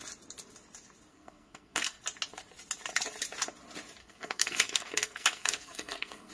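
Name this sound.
plastic bag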